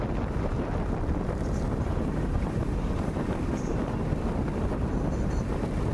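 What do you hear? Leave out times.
Motorcycle running at road speed, heard from on the bike, with wind buffeting the microphone. The sound is a loud, steady rush.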